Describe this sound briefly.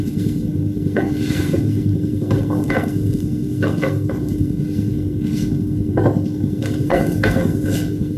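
Plastic slotted spatula scraping and tapping against a nonstick multi-cup pancake pan as cooked flatbreads are lifted out: a few light, irregular knocks and scrapes over a steady low hum.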